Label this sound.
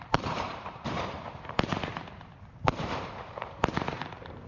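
fireworks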